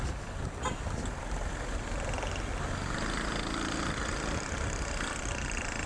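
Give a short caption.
Motor scooter being ridden through town traffic: steady wind rumble buffeting a helmet-mounted camera microphone, with the small engine running underneath.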